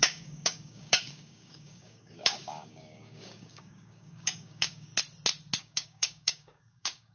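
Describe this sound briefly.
Claw hammer striking the metal pump assembly of a dismantled cooling-machine compressor: a few scattered blows.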